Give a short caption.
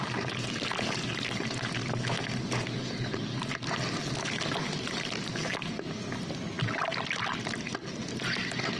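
Soft white pressed-dirt blocks being squeezed and crumbled by hand into a basin of water. Wet sloshing and splashing runs throughout, dotted with many small crackles as the blocks break apart.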